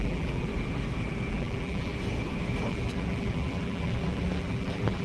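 Steady factory machinery noise: a continuous hiss and low hum, with a faint click about five seconds in.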